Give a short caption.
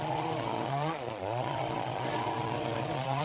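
A homemade engine-driven circular sawmill runs and cuts timber into planks.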